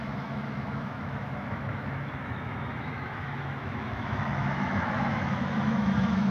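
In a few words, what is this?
car engine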